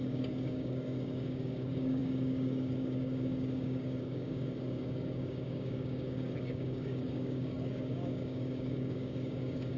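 Engine of a Pipehunter sewer-jetter truck running with a steady hum at an unchanging speed while the throttle switch is worked, the speed not going up or down: the switch is not working.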